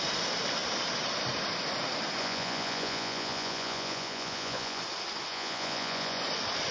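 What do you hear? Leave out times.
Steady rushing of wind and rain.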